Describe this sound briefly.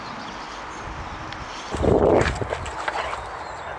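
Boxer dog growling in play with a ball held in its mouth: a string of rough growls.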